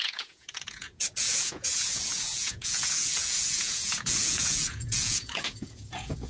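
Aerosol spray paint can spraying in four or so hissing bursts of about a second each, separated by brief pauses. The hissing stops about five seconds in, and a few sharp clicks follow.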